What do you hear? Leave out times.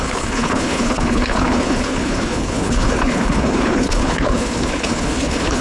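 Mountain bike riding over a dirt trail: tyres rolling on dirt, with frequent knocks and rattles from the bike over bumps, and wind rumbling on the microphone.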